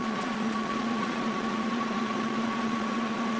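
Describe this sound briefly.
Lincoln TIG200 Square Wave TIG welder running an arc, a steady buzz and hiss with a constant hum underneath.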